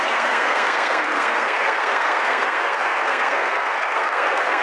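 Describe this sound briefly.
Audience applauding. A few claps come first.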